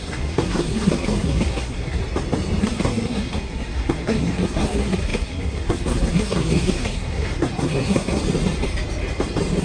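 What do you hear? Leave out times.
Container wagons of a long freight train rolling past.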